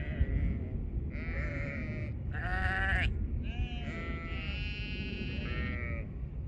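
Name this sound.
sheep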